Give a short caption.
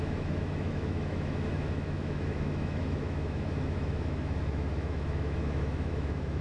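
Tecnam P92 Echo Super's Rotax 912 flat-four engine and propeller droning steadily in flight, heard from inside the cockpit, with small shifts in pitch.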